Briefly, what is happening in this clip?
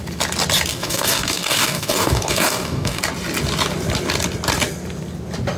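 Foil wrapper of a 2021 Prizm baseball cello pack crinkling and tearing as it is ripped open by hand.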